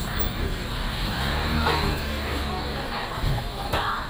北辰公有市場, Magong City - Walking through the market
Walking through the market, Traffic Sound, Birds singing